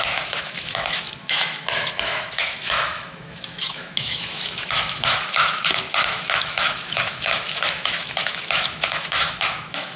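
A fork stirring and mashing a wet mixture of ground chicken, grated zucchini, onion and egg in a bowl. It makes a squelchy hiss with quick, irregular clicks, several a second, where the fork strikes the bowl.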